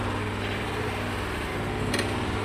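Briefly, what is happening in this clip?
A steady low mechanical hum over even hiss.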